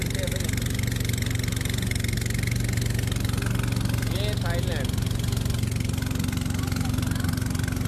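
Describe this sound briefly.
Small wooden passenger boat's engine running steadily under way.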